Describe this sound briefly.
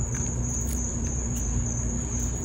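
Insects trilling steadily: a high, rapidly pulsing note that never stops.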